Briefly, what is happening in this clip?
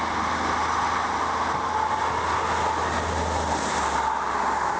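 Class 37 diesel locomotive with its English Electric engine running as it hauls a test train past, mixed with wheel and rail noise.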